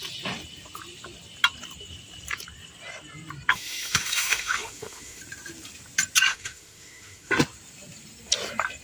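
A hand mixing cooked rice with curry on a steel plate: squishing, with scattered clinks and taps against the metal plate.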